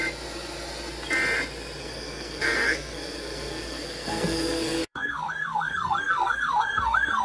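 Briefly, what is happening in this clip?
An emergency alert broadcast over a hissing receiver.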